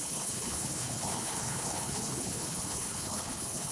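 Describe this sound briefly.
Steady hissing sizzle of fried noodles and bean sprouts on a large hot flat wok.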